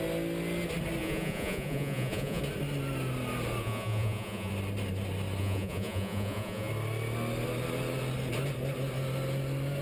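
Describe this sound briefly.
Porsche 911 GT3 Cup's flat-six racing engine heard from inside the cabin, its revs repeatedly climbing and dropping through gear changes.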